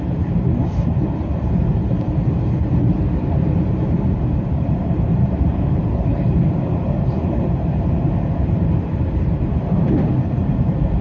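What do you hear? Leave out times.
Nishitetsu electric train running at speed, heard from inside: a steady low rumble of the wheels on the rails and the car in motion.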